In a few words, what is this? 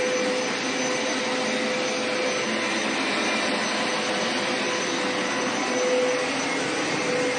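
carpet cleaner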